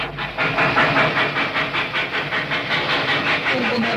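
Steam train running, a rapid, even beat of chuffs and clatter over a steady hiss.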